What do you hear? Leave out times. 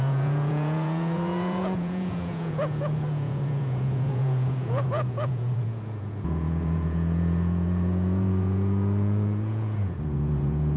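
Supercharged four-cylinder engine of a DF Goblin kit car (Cobalt SS Ecotec) accelerating through the gears, its revs climbing and dropping at each shift.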